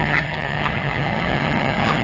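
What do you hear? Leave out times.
Muffled underwater bubbling and rushing water noise picked up through a dive camera's housing.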